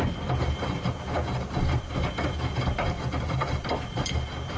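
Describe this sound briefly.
Miele W Classic front-loading washing machine in its wash phase, the drum tumbling wet laundry over a steady motor hum.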